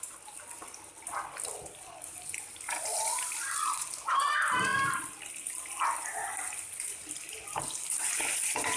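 Minced garlic sizzling gently in melted butter in a wok, a steady soft hiss, with a few scrapes and taps of a wooden spatula near the end.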